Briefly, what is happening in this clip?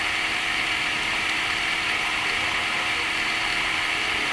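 Steady background hum and hiss.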